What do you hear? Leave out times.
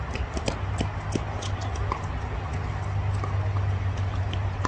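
Scattered light knocks and taps from play on a tennis court, coming at uneven intervals over a steady low hum.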